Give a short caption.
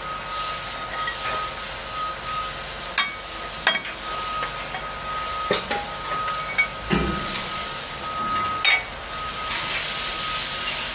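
Sharp metallic knocks and clinks from hand work in a mining truck's engine compartment.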